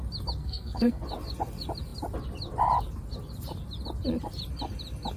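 Broody mother hen clucking softly and steadily, two or three low clucks a second, while her newly hatched chicks peep in quick high chirps. There is one short louder note about two and a half seconds in.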